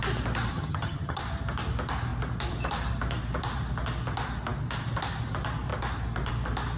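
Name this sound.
table tennis ball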